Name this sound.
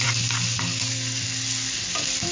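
frying food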